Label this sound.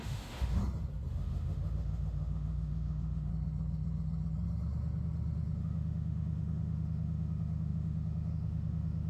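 vehicle engine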